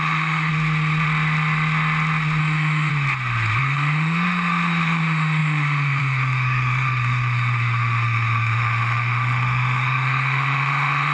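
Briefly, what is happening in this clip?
Onboard sound of a Formula Vee race car's air-cooled Volkswagen flat-four engine running hard at racing speed.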